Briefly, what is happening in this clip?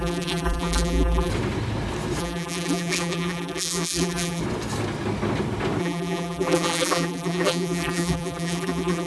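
Scattered clicks and taps of metal and plastic parts being handled while a WE Walther P38 airsoft pistol's frame is taken apart.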